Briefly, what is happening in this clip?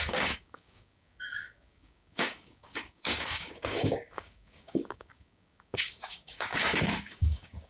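Black cat playing with a crumpled paper ball on a laminate floor: quick scuffling paws and the paper ball skittering and crackling, in three flurries with short quiet pauses between them.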